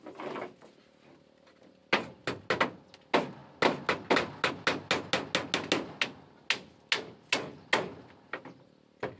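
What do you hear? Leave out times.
Two claw hammers driving nails into wooden floor planks.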